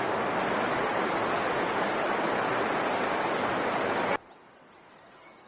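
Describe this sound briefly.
Mountain stream rushing over rocks in small rapids: a steady, loud rush of water.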